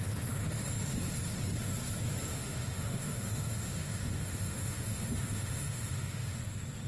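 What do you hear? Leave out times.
Long train of railway fuel tank wagons rolling past on a curve: steady rumble and clatter of wheels on rail.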